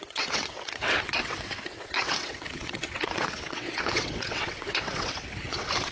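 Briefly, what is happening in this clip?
Long-distance skates on thin clear lake ice: blades scraping and gliding, with many sharp cracks and clicks from the ice.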